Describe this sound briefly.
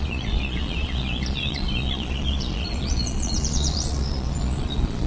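Small birds chirping in quick, repeated short notes over a steady low background rumble.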